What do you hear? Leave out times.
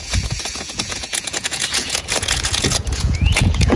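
Plastic jars, lids and a foil packet being handled while Tannerite is mixed: scattered clicks, knocks and rustles.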